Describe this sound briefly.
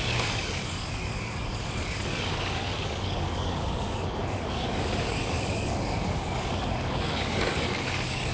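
Yokomo YD-2 SX III RC drift car sliding on asphalt: its electric motor whines and its hard drift tyres hiss in repeated surges as it is throttled through slides. A steady low hum runs underneath.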